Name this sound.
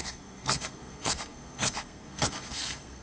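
felting needle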